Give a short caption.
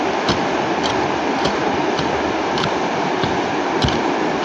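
Steady rushing of a mountain river or stream.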